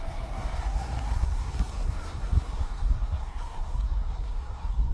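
Radio-controlled scale Van's RV-4 model airplane flying past, its engine and propeller giving a steady droning note that drifts slightly in pitch, over a low rumble.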